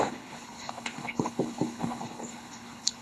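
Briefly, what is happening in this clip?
Paint sponge dabbing paint onto a canvas.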